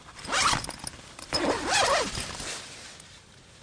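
Tent door zipper pulled open in two strokes: a short one about half a second in, then a longer one about a second later.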